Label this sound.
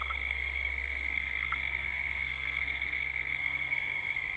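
cicada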